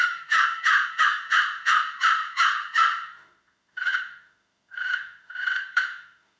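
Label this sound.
turkey call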